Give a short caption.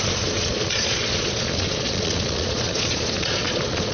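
Oil sizzling steadily in an iron karahi as shredded boiled chicken is stirred in among frying onions and capsicum.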